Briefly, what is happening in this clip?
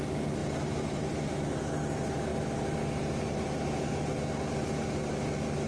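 City bus engine running with a steady drone and hum, heard from inside the passenger cabin.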